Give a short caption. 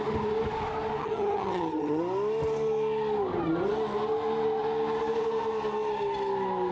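Porsche 911 flat-six engine held at high revs while the car spins donuts, rear tyres squealing and smoking, the revs dipping briefly several times.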